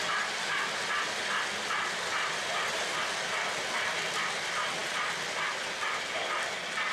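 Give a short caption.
O-gauge model freight cars rolling past on three-rail track: a steady rumble of wheels with rapid, regular clicking over the rail joints.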